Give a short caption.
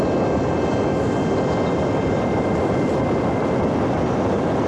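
Small electric RC airplane in flight: a steady rush of propeller and air noise with a faint, steady high whine from its motor.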